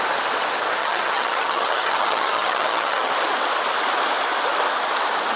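Shallow mountain stream rushing over rocks in a riffle: a steady, even rush of running water.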